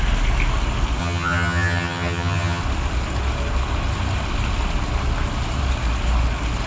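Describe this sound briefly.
Steady outdoor background rumble, mostly low and fluctuating.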